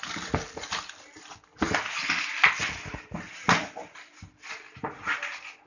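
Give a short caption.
Clear plastic wrap on a cardboard box crinkling and crackling as it is cut with scissors and pulled away, in an irregular run of crackles and snips.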